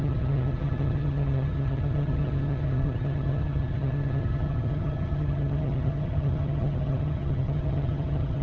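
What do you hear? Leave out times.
Helicopter in flight: a constant low drone from the rotor and turbine engine, with a few steady high whines over it.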